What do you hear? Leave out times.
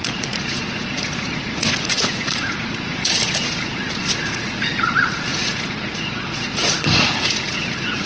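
Axe chopping into a fallen log.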